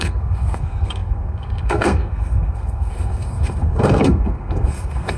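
Hands working at the plastic oil-fill access of a Predator 3500 inverter generator: a sharp click about two seconds in and a duller knock about four seconds in, over a low steady rumble.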